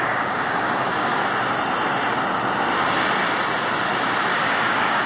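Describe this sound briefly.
Handheld gas torch flame running with a steady roar as it is played over raw steel plate.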